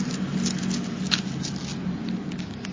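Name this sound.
puzzle cube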